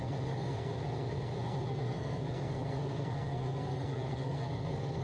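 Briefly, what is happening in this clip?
Waste oil burner running steadily, its blower fan and oil flame making a constant low hum with a rushing noise over it.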